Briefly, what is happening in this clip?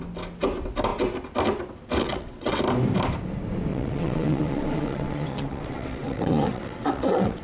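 A hand tool shaving and rasping wood while a double bass's bass bar is shaped.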